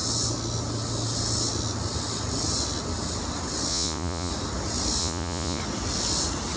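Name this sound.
insects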